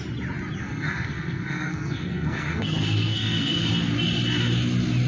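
Crows cawing, a few short calls. A steady low hum comes in about halfway through.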